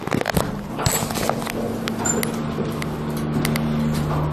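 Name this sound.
machine hum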